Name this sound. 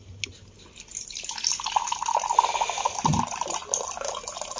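water dispenser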